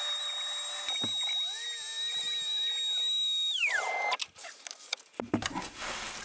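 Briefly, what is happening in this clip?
Power-tool work on pine.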